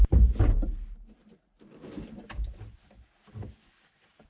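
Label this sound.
power tool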